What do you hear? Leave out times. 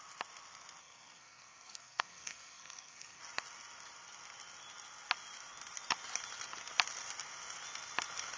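Iguana meat sizzling on a charcoal grill, with sharp crackles and pops scattered through it. The sizzle grows steadily louder.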